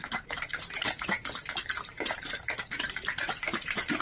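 A plastic squeeze bottle of acrylic paint being shaken hard, its contents sloshing in quick, irregular strokes that stop abruptly near the end. The bottle is shaken to remix paint that has separated inside it.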